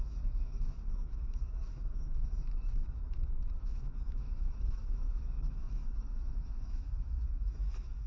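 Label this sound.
car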